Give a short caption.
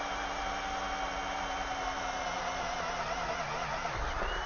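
Cordless drill boring through a steel box-section tube clamped in a vise, the motor running steadily under load.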